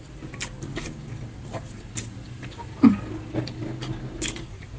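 Close-up eating sounds: a person chewing a mouthful of saucy stir-fried instant noodles, with scattered wet mouth clicks and lip smacks as fingers are licked, and a short low voice sound about three seconds in.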